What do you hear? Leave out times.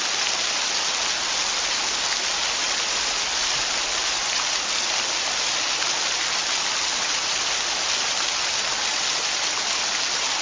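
Steady rain.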